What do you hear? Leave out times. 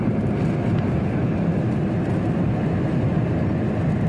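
Boeing 747-400's Rolls-Royce RB211 turbofans at takeoff thrust, heard inside the cabin over the wing: a loud, steady rumble through the takeoff roll and initial climb.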